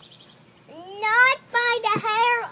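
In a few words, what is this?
child singing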